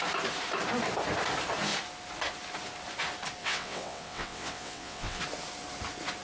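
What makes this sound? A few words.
person moving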